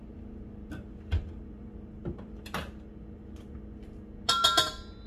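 Wire whisk striking a stainless steel mixing bowl: a quick run of four or so ringing metallic clinks about four seconds in, after a few scattered light clicks of utensils being handled.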